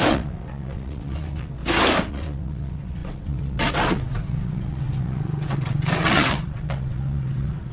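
Engine-driven concrete mixer running steadily, with a loud rush of tumbling sand, gravel and cement about every two seconds as the drum turns.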